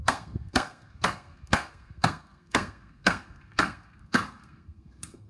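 A split of firewood used as a baton striking a plastic felling wedge about twice a second: nine sharp blows and a lighter tenth. The blows drive the wedge into the crack of a knotty red oak log to open the split and free the axe stuck in it.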